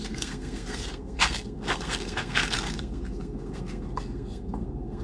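Handling sounds from a small cardboard accessories box and plastic bags of small screws: scattered light clicks and rustles, the sharpest about one to two and a half seconds in, as the bagged screws come out onto the table.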